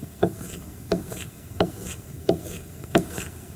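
Chisel being pulled back along a leather strop charged with green honing compound, in short regular scraping strokes about every two-thirds of a second. This is stropping, which polishes and keeps the chisel's edge sharp between sharpenings.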